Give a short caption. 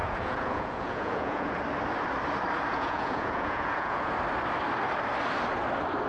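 Road traffic passing: tyre and diesel-engine noise from heavy lorries and cars, swelling and fading several times as vehicles go by.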